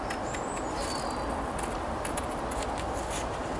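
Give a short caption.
Light clicks of scissors cutting waterslide number transfers out of their sheet, over a steady background hiss.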